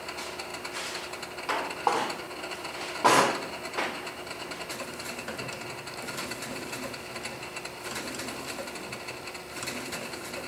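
Antique Essex hot air engine running, its mechanism clicking in a fast, even rhythm, with a sharper, louder clack about three seconds in.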